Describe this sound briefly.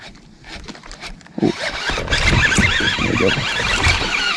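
A small bass is hooked on a topwater bait and wound in to the kayak.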